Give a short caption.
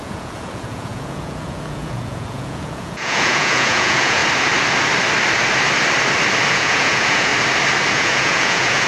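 Floodwater rushing in a flash flood: a steady, noisy roar.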